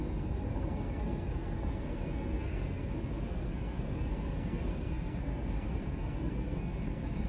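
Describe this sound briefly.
Steady low road rumble inside a 2021 Porsche Macan S cruising at highway speed: tyre noise on the pavement with wind and engine hum, unchanging throughout.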